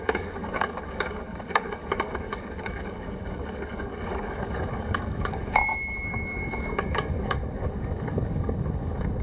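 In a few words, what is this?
bicycle bell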